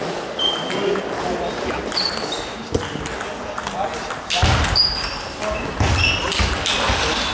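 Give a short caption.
Table tennis ball clicking off bats and the table in sharp ticks during rallies, with voices in the background.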